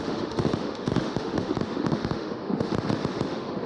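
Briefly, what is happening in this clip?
Aerial firework shells bursting overhead in quick succession: a dense, unbroken run of bangs, many overlapping.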